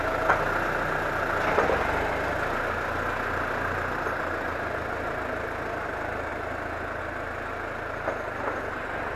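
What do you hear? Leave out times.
New Holland tractor's diesel engine running as the tractor backs away, slowly fading.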